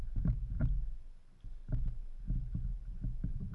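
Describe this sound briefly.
Knocking and clicking on a plastic fishing kayak as the rod and reel are worked against a hooked fish.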